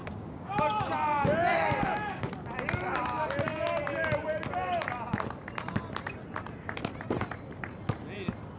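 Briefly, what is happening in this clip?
Voices of cricket players calling out on the field in two spells.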